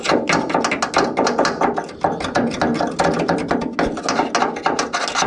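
A hand tool knocking and scraping at rusted sheet metal in a truck's tail panel: a fast, irregular run of sharp clicks and rattles that stops near the end.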